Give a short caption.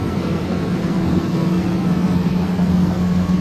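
A steady low machine hum with an even tone that holds throughout.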